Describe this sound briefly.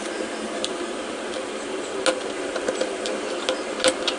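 Sharp, separate clicks as the pins of jumper wires are pushed into a plastic breadboard and the Arduino Uno's header sockets: three louder clicks.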